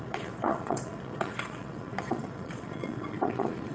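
A utensil knocking and scraping against a glass mixing bowl while stirring a bread dough, in a string of short, irregular clicks. The bowl knocks on the countertop as it is worked.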